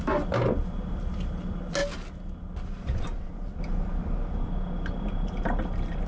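Coffee being made: a handful of sharp knocks and clinks of a mug and kettle being handled, with some pouring or dripping of liquid, the loudest clink about one and a half seconds in. A steady low hum runs underneath.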